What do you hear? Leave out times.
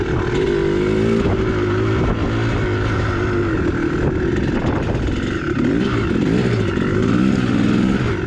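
2001 Kawasaki KX250 two-stroke dirt bike engine running under riding load, its pitch rising and falling as the throttle is worked.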